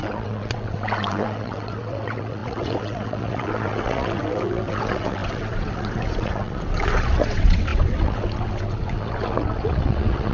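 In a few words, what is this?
boat engine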